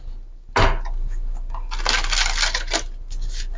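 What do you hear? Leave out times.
Tarot cards being handled.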